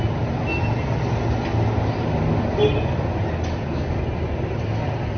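A steady low rumble of background noise, even throughout.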